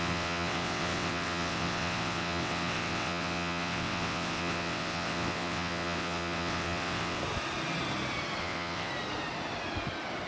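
Mk2 Ford Focus ST's turbocharged five-cylinder engine and its tyres on the rolling-road dyno rollers, running loud and steady at speed. The pitch falls away over the last couple of seconds as the run winds down.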